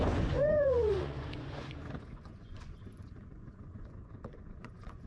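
A person's high, drawn-out exclamation falling in pitch, over loud wind and water noise, as dolphins surface beside a small boat. Near the halfway mark the sound drops sharply to quiet water ambience with scattered faint clicks.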